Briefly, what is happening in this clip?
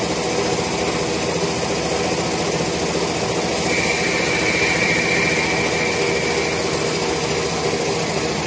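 381 series electric train running beside the platform with a steady mechanical hum.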